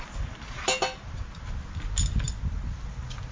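Metal parts clinking together a few times during an engine teardown, the loudest clink ringing briefly about half a second in, over a steady low rumble.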